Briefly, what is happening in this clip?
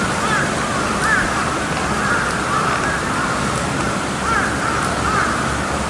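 A flock of birds calling: many short, rising-and-falling calls overlapping with no break.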